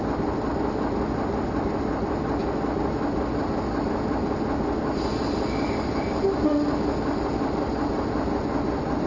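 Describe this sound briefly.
A mainline diesel locomotive idling steadily close by.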